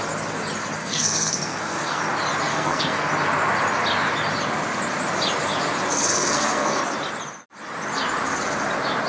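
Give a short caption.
Outdoor street ambience.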